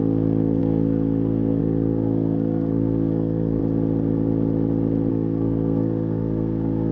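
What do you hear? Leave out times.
BMW R1200GS LC Adventure's liquid-cooled boxer twin running steadily under way.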